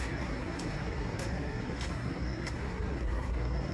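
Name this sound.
traffic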